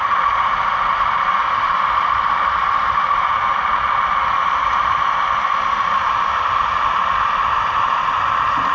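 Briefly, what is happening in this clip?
Steady whine of a 1:15-scale RC Kubota U17 mini excavator's hydraulic pump as the machine drives up onto a truck's flatbed and moves its arm.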